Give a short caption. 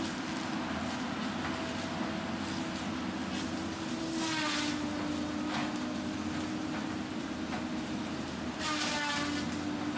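Cat 573C feller buncher running with a steady whine from its spinning disc saw head.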